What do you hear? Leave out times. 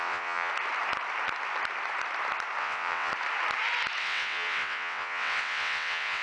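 Audience applauding steadily, a dense even clapping throughout.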